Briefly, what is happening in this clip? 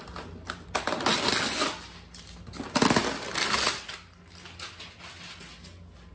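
Packaging being handled as a BB gun is unboxed.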